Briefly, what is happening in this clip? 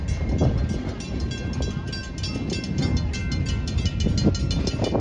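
Passenger train rolling along the track, heard from an open-air railroad car: a steady low rumble of wheels on rails, with a fast, even high ticking over it.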